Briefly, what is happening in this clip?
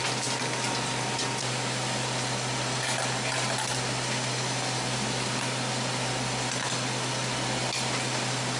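Sporadic sharp clinks and taps of kitchen utensils against a metal pot and bowl, over a low steady hum.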